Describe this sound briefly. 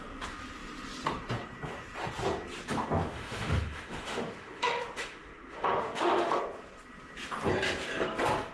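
Irregular clunks, knocks and scrapes of workshop handling.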